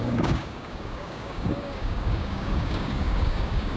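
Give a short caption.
Wind buffeting the microphone over crashing surf and a center-console boat's outboard motors running hard through breaking waves. The hull slams into waves with bursts of spray.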